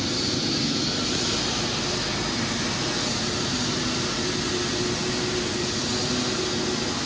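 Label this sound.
machinery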